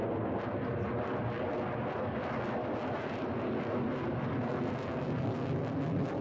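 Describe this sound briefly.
Loud, steady noise of a USAF F-35A Lightning II's single Pratt & Whitney F135 jet engine during a flying display.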